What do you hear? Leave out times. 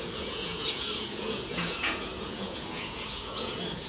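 Many piglets grunting together in short, low, overlapping grunts, with scattered brief higher squeaks and the scuffling of trotters on wet concrete.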